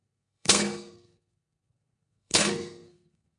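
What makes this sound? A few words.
rifle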